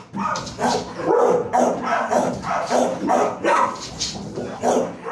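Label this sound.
dog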